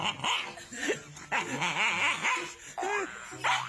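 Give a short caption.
A dog barking and growling at its own reflection in a mirror, in repeated rapid bursts with a couple of short pauses.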